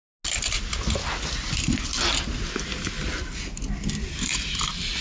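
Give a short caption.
Close handling noise: rustling and scattered clicks as a hand strokes a cat right beside an action camera.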